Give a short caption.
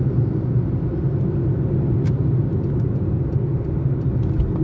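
Steady low rumble of a car driving on an expressway, heard from inside the cabin: tyre and engine noise.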